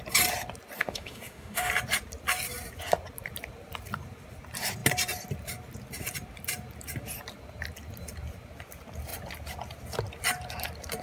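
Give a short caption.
Boston Terrier puppy eating raw food from a stainless steel bowl: irregular clinks and scrapes as its teeth and muzzle knock against the metal, mixed with chewing.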